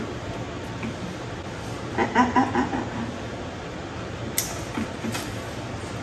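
Dog nail clippers snipping through a toenail: one sharp click about two-thirds of the way in, followed by two softer clicks. Earlier, a brief voice-like sound in a few quick pulses is the loudest thing heard.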